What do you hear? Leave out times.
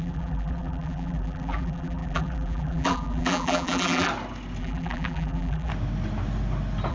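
The diesel engine of a 13-ton Hitachi ZX130 excavator runs steadily while its hydraulic log splitter forces through a large ash log.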